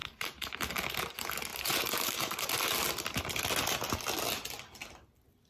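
Clear plastic bag crinkling as a hair roller is unwrapped from it: a dense run of sharp crackles, heaviest in the middle, that stops about half a second before the end.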